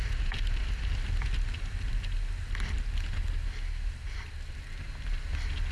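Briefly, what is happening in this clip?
Motorcycle engine running at low speed under heavy wind rumble on the bike-mounted camera's microphone.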